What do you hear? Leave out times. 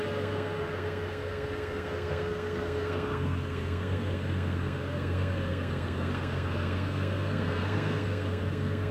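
Komatsu PC360LC hydraulic excavator's diesel engine running steadily under working load.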